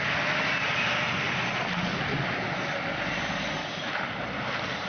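Heavy diesel semi truck towing a flatbed trailer drives past, its engine running with a loud, steady rush and low rumble that eases off slightly as it pulls away.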